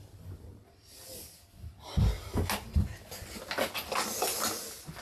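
Two low thumps about two seconds in, then a run of clicks and rustles as papers and objects are handled on a tabletop, in a small room.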